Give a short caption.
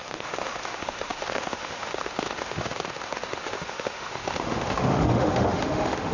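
Steady rain falling with a constant patter of drops.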